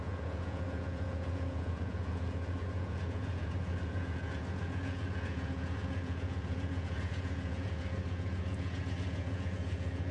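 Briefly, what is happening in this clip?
VIA Rail passenger train rolling past close by, with a loud, steady low drone and occasional wheel clicks over the rail joints.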